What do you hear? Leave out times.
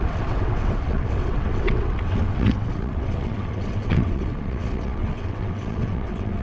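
Steady low rumble of wind and road vibration on an action camera's microphone as a bicycle rolls along an asphalt road.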